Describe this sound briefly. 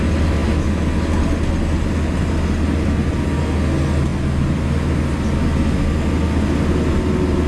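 Steady cabin noise of a jet airliner taxiing: an even low engine hum with a few faint steady tones above it, heard from inside the passenger cabin.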